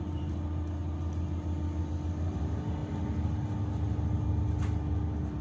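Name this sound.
ferry engine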